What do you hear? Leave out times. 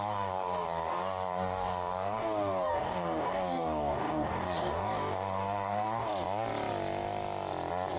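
Two-stroke petrol chainsaw running at high throttle while cutting into a jackfruit log, its engine pitch wavering up and down as the chain takes and eases off the load.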